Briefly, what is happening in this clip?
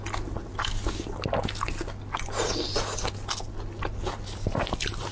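Crisp leaf lettuce crinkling and crunching as gloved hands fold it into a wrap around saucy braised pork belly, a run of irregular crackles, with some chewing mixed in.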